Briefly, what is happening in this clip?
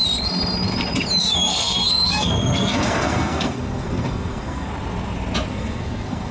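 Rear-loader garbage truck running while loading.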